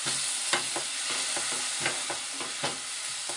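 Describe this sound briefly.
Tomato puree and onion masala frying in a non-stick kadai, sizzling as a steel spoon stirs it and clicks and scrapes against the pan.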